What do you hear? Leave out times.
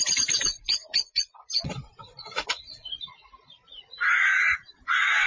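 A common blackbird's rapid, clicking alarm chatter as it attacks a little owl.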